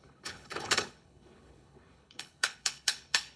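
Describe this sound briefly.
Soft handling sounds.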